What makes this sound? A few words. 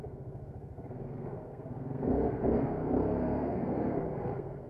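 ATV engine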